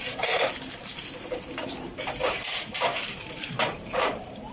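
A few short, irregular clatters and scrapes of hard objects being handled, about six in all, with quieter handling noise between them.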